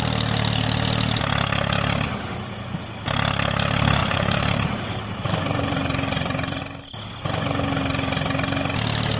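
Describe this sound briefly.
Tractor engine running steadily at a low idle-like hum, the sound changing abruptly several times through the stretch.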